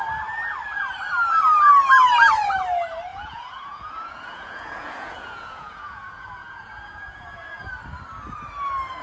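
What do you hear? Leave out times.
Police cruiser sirens in a passing convoy, several overlapping, switching between slow rising-and-falling wails and fast yelps.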